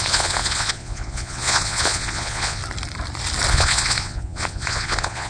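Footsteps in sneakers crunching through dry fallen leaves, twigs and acorns, about one step a second, with sharp little snaps and cracks within each step.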